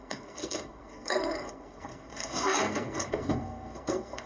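A handful of metallic clinks and knocks from metal parts and tools being handled on a workshop bench. The loudest is about two-thirds of the way through, and one leaves a short ring.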